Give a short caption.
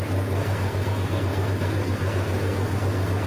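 A small tractor's engine running steadily as it drives, with a regular low pulse from its firing strokes.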